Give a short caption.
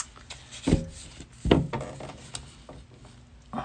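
Tarot cards being handled: scattered soft clicks and rubbing.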